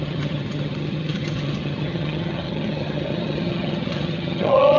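A small engine running steadily at low revs. Near the end, a brief held call sounds over it and is the loudest thing heard.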